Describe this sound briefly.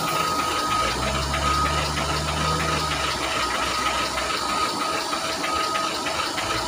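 Heavy diesel engine of a wheel loader running steadily while it loads crushed stone chips into a tipper lorry.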